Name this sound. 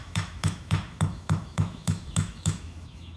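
center punch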